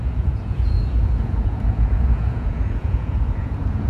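Steady low outdoor rumble with a fluctuating level, and a faint short high chirp about a second in.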